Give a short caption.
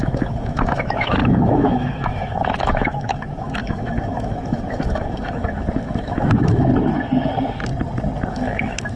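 Underwater sound of a diver breathing out.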